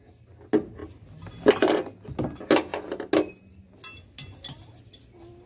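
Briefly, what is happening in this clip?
Metal hooks and ratchet buckles of tie-down straps clinking and rattling as the straps are handled, in several short spells.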